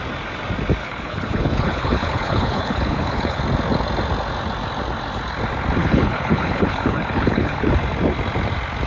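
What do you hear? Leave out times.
John Deere 9520T tracked tractor's diesel engine, a 12.5-litre six-cylinder, running steadily as the tractor is driven slowly across gravel and pulled up.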